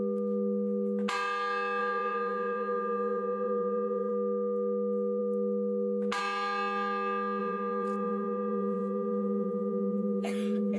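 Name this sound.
bell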